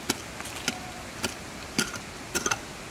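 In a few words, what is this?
pick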